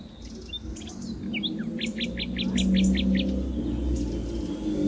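A songbird's quick trill of about eight short, high chirps in a row, preceded by a few separate call notes, with a low steady hum underneath.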